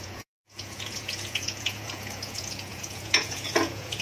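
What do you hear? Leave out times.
Chicken cheese balls frying in hot oil with a steady light sizzle, while a metal slotted skimmer knocks against the pan and a plate.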